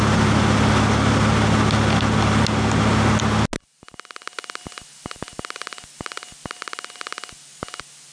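Steady drone of a 1954 Beechcraft Bonanza's six-cylinder Continental E225 engine and propeller in cruise at 2100 RPM, lean of peak, heard inside the cabin. It cuts off abruptly about three and a half seconds in. After that there is only a quiet scatter of small clicks and rustles as the headset is handled.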